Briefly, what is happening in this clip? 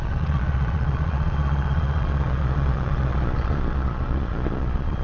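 Triumph Speed Twin's parallel-twin engine running steadily under way, with wind and road noise.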